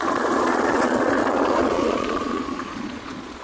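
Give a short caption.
A vehicle passing by.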